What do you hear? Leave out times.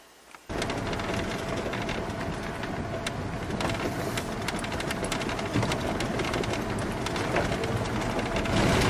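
Cabin noise of a vehicle driving a gravel road: tyres on gravel and the engine running, with a faint steady hum.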